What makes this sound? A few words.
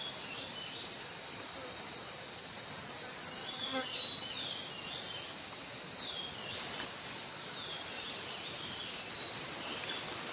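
insects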